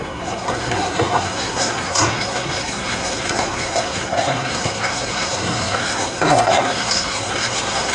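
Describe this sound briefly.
Wire whisk stirring a thick milk-and-flour sauce in a stainless steel saucepan: a steady swishing scrape with a few sharp clinks of the whisk against the pan.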